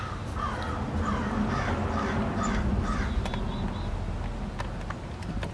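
A crow cawing over and over, about three calls a second, stopping a little past halfway.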